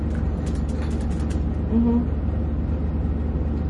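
Chewing of crispy fried frog legs, a run of short crisp clicks in the first second and a half, over a steady low hum.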